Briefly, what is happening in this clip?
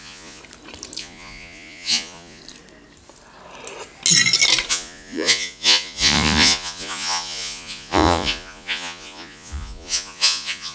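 A metal fork clinking against a small ceramic bowl during eating, with slurps and sips of noodle soup.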